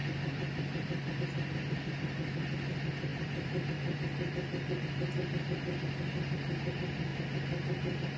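Diesel engine of a DEMU passenger train running steadily at a low, unchanging pitch, heard from the driver's cab.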